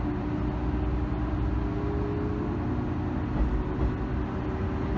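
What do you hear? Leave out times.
Diesel railcar pulling away from a station, heard from inside the car: a steady engine hum with tones slowly rising in pitch as it gathers speed. A few clacks of wheels over rail joints and points break through.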